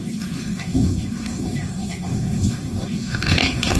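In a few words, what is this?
plastic bottle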